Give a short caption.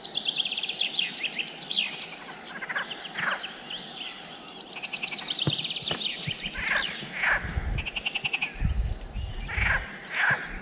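Outdoor animal calls.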